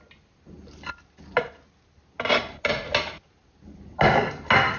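Kitchen utensils clinking and scraping against dishes as salad is served onto a plate: a few scattered clinks, then two louder knocks about four seconds in.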